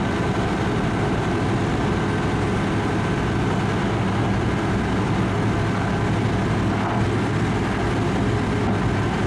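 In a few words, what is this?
diesel engine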